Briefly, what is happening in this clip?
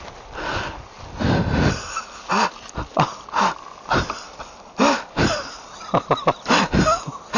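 Hard braking on an e-bike.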